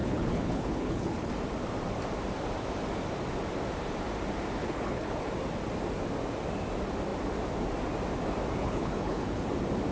St Leonard's Church, Woodcote - Meditation in St Leonard's Church
A 20 minute mindfulness meditation following the breath. Recorded employing a matched pair of Sennheiser 8020s either side of a Jecklin Disk and a Sound Devices 788T.